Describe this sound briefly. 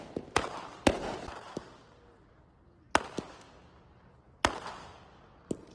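Aerial fireworks bursting overhead.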